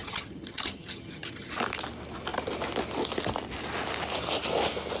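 Plastic packaging and bubble wrap crinkling and crackling as a parcel is unwrapped by hand, with sharp clicks scattered throughout.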